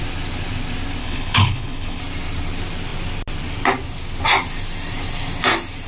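Metal spatula knocking and scraping against a steel kadhai as tomato puree is stirred into frying onion masala: five sharp clacks over a low, steady sizzle.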